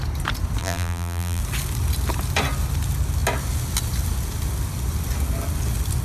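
Steaks and sausages sizzling on a charcoal grill, with a few sharp clicks of metal tongs on the grate as the meat is turned over. The hiss swells louder near the end.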